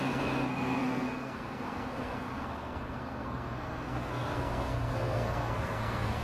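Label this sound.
road traffic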